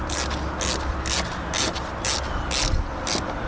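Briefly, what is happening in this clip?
Ratchet wrench tightening a battery terminal clamp.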